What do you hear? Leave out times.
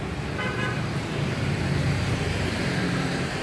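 Road traffic going by: a steady rumble of engines and tyres that swells several times as vehicles pass.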